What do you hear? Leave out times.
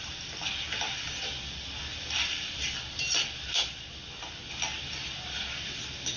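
Dried chickpeas deep-frying in hot oil with a steady sizzle.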